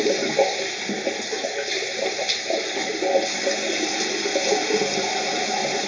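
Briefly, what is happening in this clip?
A tap running steadily into a sink, with water splashing as hands scoop it over the face to rinse off foaming cleanser.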